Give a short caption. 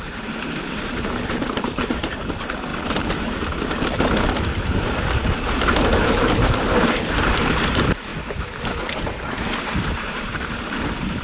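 Electric mountain bike, a Specialized Turbo Levo, descending rough dry dirt singletrack: steady rumble of the tyres on the trail, with knocks and rattles from the bike as it hits bumps, under wind buffeting the microphone.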